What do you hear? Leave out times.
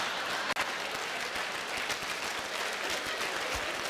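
Audience applauding after a punchline.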